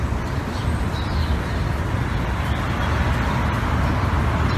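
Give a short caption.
Outdoor ambience: a steady low rumble and hiss, like wind or distant traffic.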